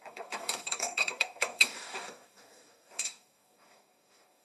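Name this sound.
live center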